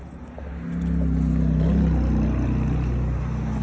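A motor vehicle driving past close by on the street, its engine hum swelling about a second in, loudest around two seconds, then easing off.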